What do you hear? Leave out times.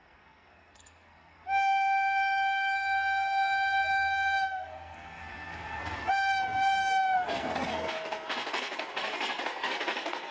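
Electric locomotive's horn sounding one long blast.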